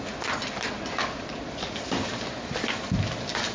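Scattered footsteps and shuffling of people moving on a wooden floor in a quiet room, with a low thump about three seconds in as a body goes down onto the floor.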